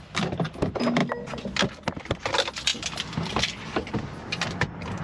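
Irregular knocks, clicks and rustles from a handheld phone being moved about inside a car, over a low steady hum.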